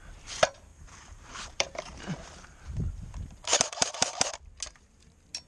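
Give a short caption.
Airsoft guns firing: scattered sharp clacks.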